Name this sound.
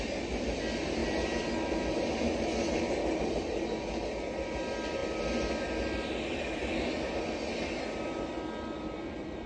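train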